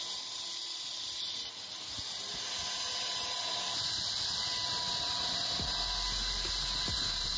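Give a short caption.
Belt grinder running with a steel scissor blade pressed against the belt: a steady high grinding hiss with a thin whine.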